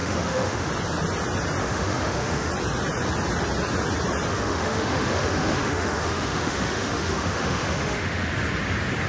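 Steady rush of river water tumbling over rocks below a waterfall.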